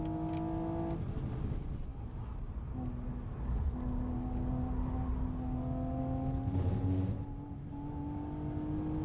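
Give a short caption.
BMW Z4 3.0i's M54 straight-six engine heard from inside the cabin under hard acceleration on track. Its pitch climbs slowly through about four long pulls, each cut off by a sudden drop as the driver shifts gear or lifts for a corner.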